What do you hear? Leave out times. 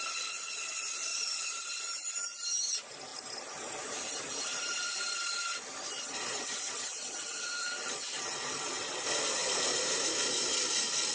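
A homemade power saw's thin blade cutting through a hardwood block, a steady running saw noise with a whine as the wood is fed through to slice off a slab.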